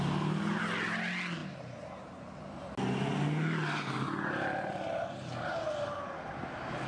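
Lifted pickup trucks driving past close by, their engines revving up and easing off. The sound jumps abruptly about two and a half seconds in to another truck passing.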